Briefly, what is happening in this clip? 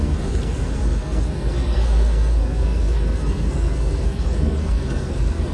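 Steady low rumble of a vehicle driving on a snow-covered road, heard from inside the cab.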